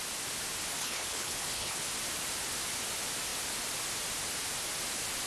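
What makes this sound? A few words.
static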